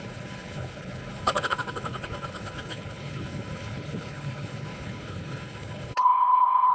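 Steady road and engine noise inside a moving car's cabin, with a brief run of quick repeated pulses about one and a half seconds in. Near the end, a loud, steady, pure beep tone lasts about a second and cuts off abruptly.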